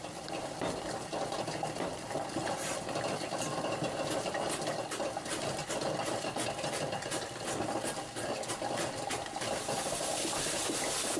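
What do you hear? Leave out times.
Chef's knife chopping vegetables on a plastic cutting board.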